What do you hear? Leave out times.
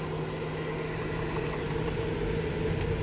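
Van engine running steadily with road noise while driving slowly, heard from inside the cab: an even hum with a couple of faint ticks.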